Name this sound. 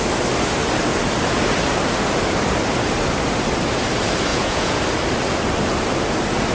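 noise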